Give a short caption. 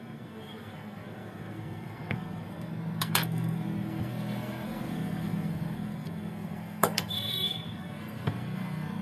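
Sharp plastic clicks and snaps, about a dozen spread irregularly, as the clips of a Redmi Note 11i's plastic mid-frame are pried loose from the phone by hand and with an opening tool, over a low steady hum.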